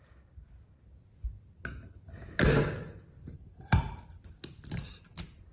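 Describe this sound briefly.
Screwdriver prying the lid off a small metal paint tin.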